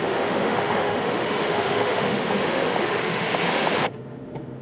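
High-pressure water jets of a touchless car wash spraying the car, a steady hiss heard from inside the car, cutting off suddenly about four seconds in.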